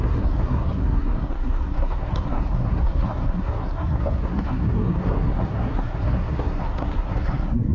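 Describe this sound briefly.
Wind buffeting the microphone.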